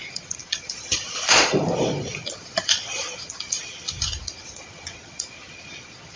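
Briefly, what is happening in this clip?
Plastic Lego bricks and plates clicking and tapping as they are picked up and set down.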